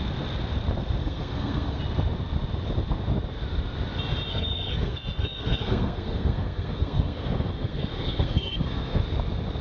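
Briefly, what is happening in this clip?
Motorcycle riding in city traffic: steady engine and wind rush.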